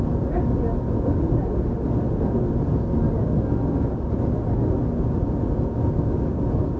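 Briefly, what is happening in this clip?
Running sound of a JR Shikoku 7000 series electric train with Hitachi GTO-VVVF control, heard from inside the car: a steady rumble of wheels and running gear under a faint steady hum, holding even with no rise or fall in pitch.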